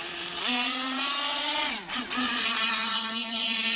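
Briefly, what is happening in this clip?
Tuned Zenoah G290 two-stroke petrol engine of an RC offshore monohull racing boat running at speed. It repeatedly revs up and eases off, its pitch sweeping up and down as the boat runs and turns, with brief drops in the sound as the throttle is let off.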